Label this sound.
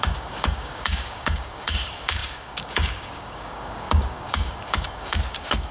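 hatchet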